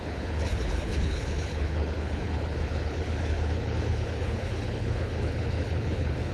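Steady low rumble of a flowing river, with no distinct events.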